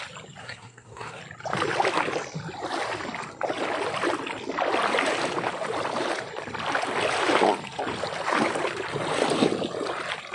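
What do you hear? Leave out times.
Wading through shallow floodwater and tall grass.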